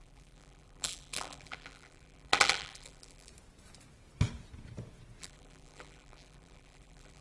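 Trigger spray bottle giving a few short hissing squirts, the loudest about two and a half seconds in, followed by a knock and a few light clicks of hard plastic refrigerator parts being handled.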